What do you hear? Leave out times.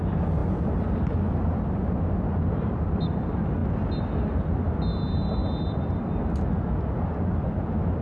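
Soccer pitch ambience: a steady low rumble with faint, distant players' voices.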